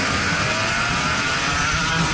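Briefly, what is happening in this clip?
Racing kart engines of a slow-moving pack running at low throttle, heard from onboard one of the karts.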